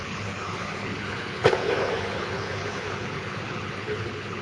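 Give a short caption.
Electric 1:10 RC car motors whining up and down in a reverberant sports hall.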